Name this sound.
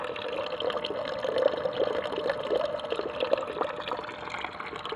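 pouring water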